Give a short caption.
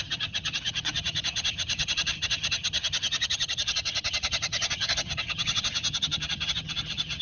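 A continuous dense chorus of rapid rasping pulses from calling animals.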